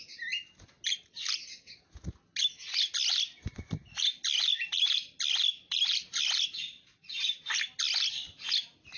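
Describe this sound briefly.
Javan myna singing vigorously: a long, dense run of rapid, varied chattering and squawking notes.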